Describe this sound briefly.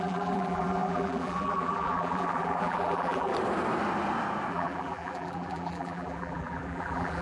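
Fire engine on an emergency run.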